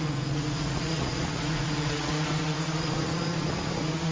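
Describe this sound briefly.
DJI Naza-M Y6 multirotor's six brushless motors and 10-inch props buzzing steadily in flight, the pitch wavering up and down as the motors adjust, with a steady high whine alongside. The pilot suspects its Turnigy 3S 5Ah LiPo battery is drained.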